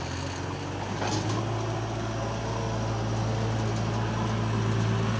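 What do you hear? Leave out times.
Diesel engines of a JCB backhoe loader and a Sonalika DI 35 tractor pulling a trailer, running at work with a steady low hum.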